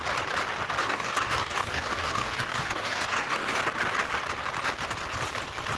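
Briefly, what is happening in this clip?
Passenger train running at speed, heard from its open door: a steady rushing noise of wheels on the rails and passing air.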